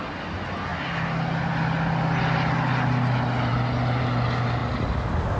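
A steady low engine drone, a few unchanging tones, sets in about half a second in and stops abruptly about four and a half seconds in. A broad hiss runs underneath.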